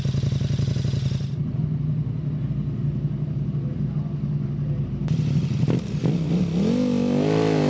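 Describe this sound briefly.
KTM 1290 Super Duke R's V-twin with an Akrapovič exhaust, revved at a standstill.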